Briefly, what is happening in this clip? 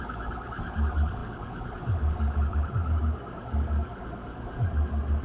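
An alarm siren sounding continuously at the fire: a fast-pulsing tone whose pitch slowly rises and falls, over groups of repeated low thumps.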